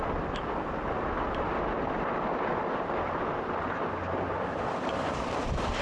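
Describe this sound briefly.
Rainstorm.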